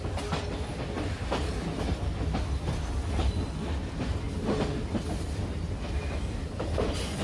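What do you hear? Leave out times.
Passenger train running along the line, heard from on board: a steady low rumble with many clattering wheel clicks over the rail joints and points.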